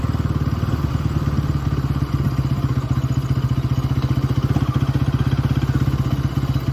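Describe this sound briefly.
Motorcycle engine running steadily while riding, a constant low drone.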